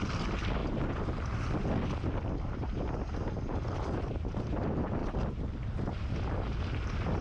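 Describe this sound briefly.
Steady wind buffeting the microphone over the rumble of knobby tyres on loose gravel and rock, with the constant clatter and rattle of a downhill mountain bike (a Pivot Phoenix carbon) bouncing over rough ground at speed.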